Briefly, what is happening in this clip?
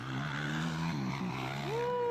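2008 Honda CRF450R single-cylinder four-stroke dirt bike engine revving hard as the bike approaches and takes a jump.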